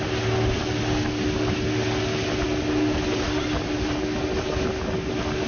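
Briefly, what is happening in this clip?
Motorboat engine running steadily at speed over rushing water from the wake and hull spray, with wind buffeting the microphone.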